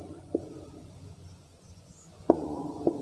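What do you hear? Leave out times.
Marker pen writing on a whiteboard: a handful of short taps and scratchy strokes, some with a brief squeak, over a faint low room hum.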